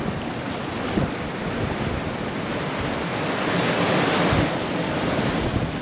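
Sea waves washing against a rocky shore, with wind buffeting the microphone; a wash swells louder about three and a half seconds in.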